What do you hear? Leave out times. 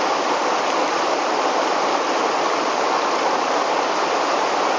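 River water pouring over a weir, a steady, unbroken rush of falling water.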